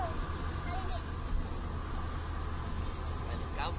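Steady low hum of engine and tyre noise inside a moving car's cabin.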